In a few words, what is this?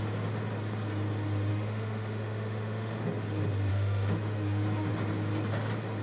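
backhoe loader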